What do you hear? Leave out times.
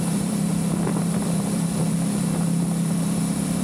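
Aprilia RS660's 659 cc parallel-twin engine through a Mivv Delta Race aftermarket exhaust, pulling at a steady cruising speed with an even, unchanging engine note, inside a road tunnel.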